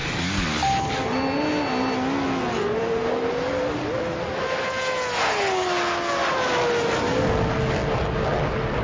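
Engines of vehicles in a runway drag race, revving hard, their pitch rising and falling several times, with one falling glide about five and a half seconds in.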